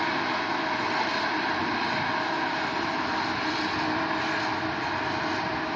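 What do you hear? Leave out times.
Komatsu PC200 hydraulic excavator's diesel engine running steadily as the machine digs.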